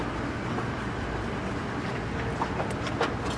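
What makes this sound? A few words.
background noise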